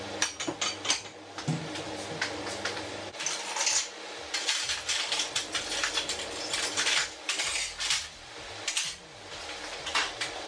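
Crockery and cutlery clinking and clattering in a string of sharp knocks as plates are taken from a kitchen cupboard and utensils from a drawer.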